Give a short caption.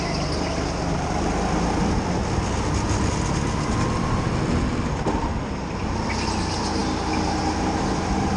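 Rental go-kart engine heard from an onboard camera on the kart, running under power as it laps, its pitch rising and falling with speed through the corners.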